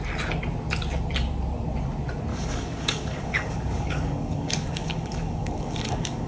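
Close-miked chewing of fried green beans, with irregular sharp, wet mouth clicks and smacks.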